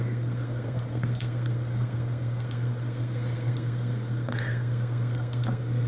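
A few faint computer-mouse clicks, spaced a second or more apart, over a low steady hum; otherwise near silence.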